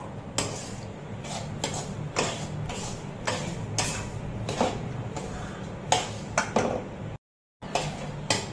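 Metal spoon scraping and knocking against a steel kadai while stirring semolina being roasted on a low flame, in irregular strokes about one or two a second. A low steady hum lies under it, and the sound cuts out completely for a split second near the end.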